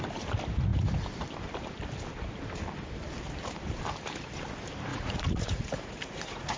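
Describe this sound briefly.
Footsteps on a wet, muddy track, heard from a phone in a jacket chest pocket.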